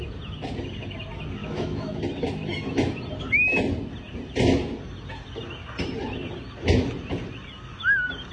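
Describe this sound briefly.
A flock of ducklings peeping.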